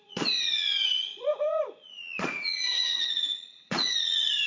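Whistling firework rockets launching one after another: three in quick succession, each a sharp start followed by a loud, high whistle that slides down in pitch as it climbs.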